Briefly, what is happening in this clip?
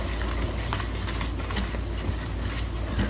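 Balloon whisk beating a thin liquid batter of milk, egg, sugar and oil in a plastic bowl: faint, rapid ticking and scraping of the wires against the bowl.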